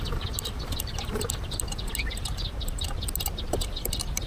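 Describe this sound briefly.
Hands handling a disassembled electric hub motor: light clicks and ticks.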